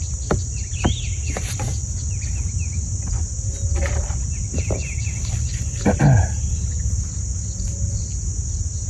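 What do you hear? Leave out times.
Steady high-pitched insect chorus in a rural field.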